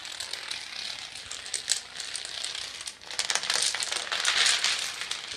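A long chain of small toy dominoes toppling in turn on a hardwood floor: a continuous rapid clatter of tiny clicks that swells louder about three seconds in, where the chain reaches a dense cluster, then thins out near the end.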